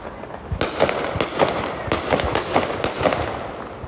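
Fireworks going off: a quick run of sharp bangs, five loud ones and a few lighter pops within about two and a half seconds, each trailing off in a short echo.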